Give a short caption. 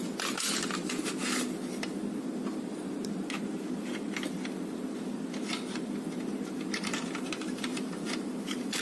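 Hard plastic parts of a Nerf Retaliator blaster clicking and tapping as they are handled and fitted into the shell. There are scattered clicks.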